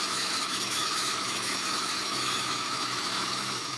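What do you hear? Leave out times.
Ozito rotary tool driving a 3D-printed mini table saw.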